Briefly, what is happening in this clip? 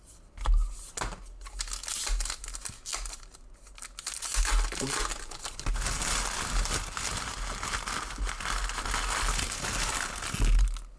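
A trading card pack being torn open.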